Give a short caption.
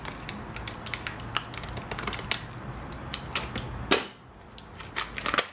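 Scissors cutting through a plastic blister pack and its cardboard backing: a run of sharp snips and crunching plastic crackles.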